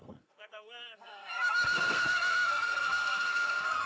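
Loud, high-pitched ululation from a crowd, starting about one and a half seconds in and held on one trembling pitch. A man's chanting voice is heard briefly before it.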